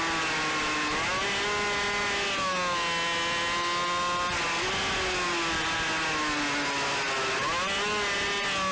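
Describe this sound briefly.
Small racing motorcycle engine heard from a camera on the bike, very loud and close, its pitch climbing under acceleration and dropping back for each corner, again and again through a lap. A steady hiss of wind and road lies under it.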